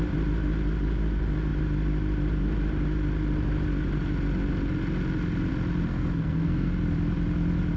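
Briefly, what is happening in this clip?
BMW S 1000 R inline-four motorcycle engine running steadily while riding.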